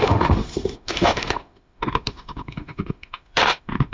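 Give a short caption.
Product packaging being opened by hand.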